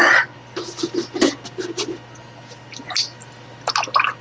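A man's hard breath out at the start, then scattered small clicks and mouth noises, with one sharp click about three seconds in. His mouth and throat are burning from eating ghost chili peppers.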